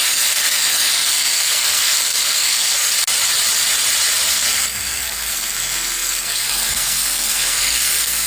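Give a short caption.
Pork chops sizzling in hot olive oil in a frying pan, a steady hiss.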